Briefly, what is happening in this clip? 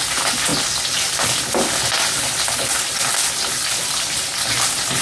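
Food sizzling in a frying pan over a gas burner while a wooden spatula stirs it, scraping and clicking against the pan.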